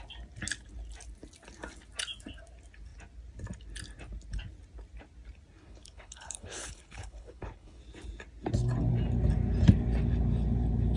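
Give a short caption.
A person chewing and smacking on hand-fed mouthfuls of biryani rice and camel meat, with small wet clicks and crunches.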